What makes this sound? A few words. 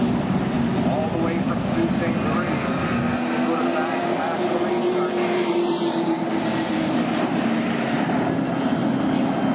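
race car engine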